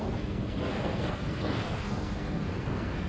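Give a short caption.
Racing speedboat's engine running steadily at speed, a constant low drone under heavy wind buffeting on the microphone.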